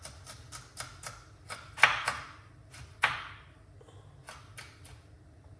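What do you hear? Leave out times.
Kitchen knife finely dicing sweet peppers on a cutting board.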